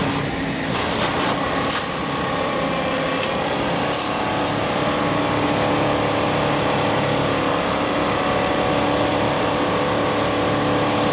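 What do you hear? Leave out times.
Diesel engine of a Plasser & Theurer track maintenance machine running steadily under load, a constant mechanical drone.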